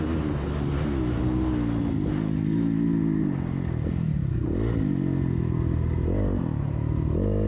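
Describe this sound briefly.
Motocross bike engine being ridden hard, revving up and easing off over and over, its pitch climbing and falling with the throttle and gear changes.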